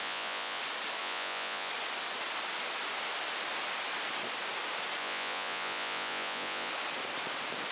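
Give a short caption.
Waterfall and whitewater creek rushing over granite boulders: a loud, steady rush of falling water.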